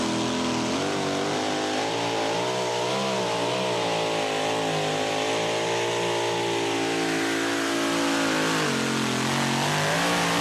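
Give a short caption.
Supercharged engine of a super modified two-wheel-drive pulling truck at full throttle under the load of the pulling sled.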